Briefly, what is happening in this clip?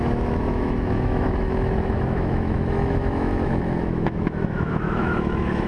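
Briggs & Stratton LO206 four-stroke kart engine heard onboard at racing speed, its pitch rising as it accelerates and falling as the driver lifts for corners.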